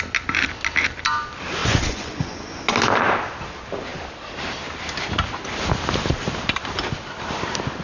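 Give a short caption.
Irregular small metal clicks, clinks and light knocks of a screwdriver working in a Rochester 4-jet carburetor's cast body, unscrewing the secondary main metering jets.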